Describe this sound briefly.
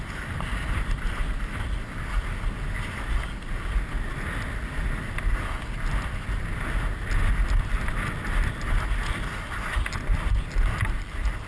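Skis hissing and scraping over snow through turns, with wind rumbling on the microphone.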